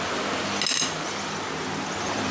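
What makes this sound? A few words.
frying food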